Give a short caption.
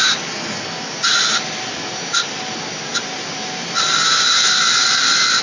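CNC milling lathe cutting 1-inch wood stock for a handle: a high-pitched whine of the cutter in the wood, in several passes broken by short pauses and brief bursts.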